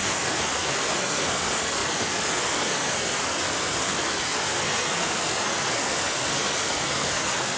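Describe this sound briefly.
A waterfall's steady rush of falling water: an even, hissy roar that stays at one level.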